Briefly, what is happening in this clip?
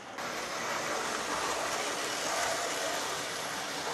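Model train running on the track: the wheels of the locomotive and coal wagons rattle over the rails and the loco's motor whirrs steadily.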